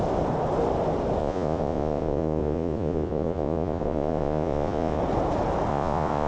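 Steady sea surf and wind noise, an even rush with no distinct wave breaks standing out.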